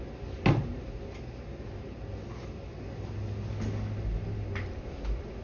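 A single sharp knock about half a second in, like a cabinet door shutting, over the steady rush of a room fan running for white noise. Small faint handling sounds follow later.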